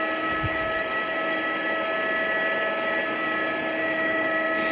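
Steady electrical hum and hiss, with several thin steady whining tones, a brief low thud about half a second in, and a brighter hiss joining near the end.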